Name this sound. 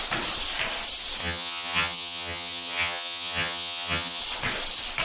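pole sander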